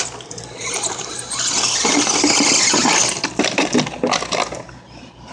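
An RC rock crawler's tyres crunching over loose gravel, a gritty hiss, followed by a few sharp clicks and knocks as the truck is grabbed by hand.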